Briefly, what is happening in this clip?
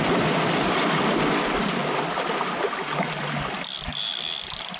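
Sea waves washing over a rocky shoreline, with wind on the microphone.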